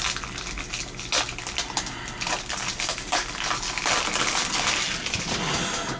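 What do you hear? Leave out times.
Handling noises of cards and rigid plastic top loaders: a run of light rustles and clicks.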